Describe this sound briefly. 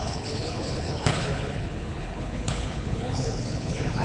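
A volleyball being struck and hitting the hard court of a large gym hall.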